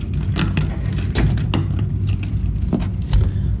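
Scattered sharp clicks and light knocks from handling, as the phone is carried toward a door, over a low steady hum.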